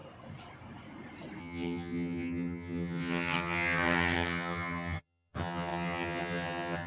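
Motorway traffic: a vehicle passes close by, its tyre and engine noise building to a peak about halfway through and then falling away. The sound drops out completely for a moment about five seconds in.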